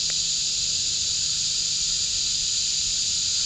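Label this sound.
insects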